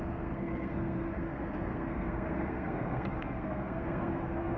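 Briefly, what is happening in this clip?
Boeing 787-10's Rolls-Royce Trent 1000 jet engines running as the airliner taxis along the runway.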